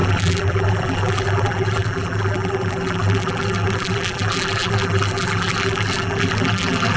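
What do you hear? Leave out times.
Robinson R44 helicopter running on the ground with its rotors turning: a steady drone from its Lycoming six-cylinder piston engine and rotor.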